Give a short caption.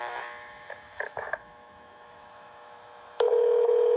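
Analog cordless phone signalling tones.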